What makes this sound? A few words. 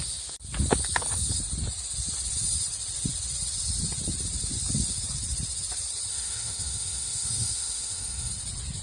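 insects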